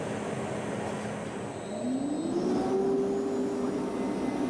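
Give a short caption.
CNC router with dust extraction running steadily.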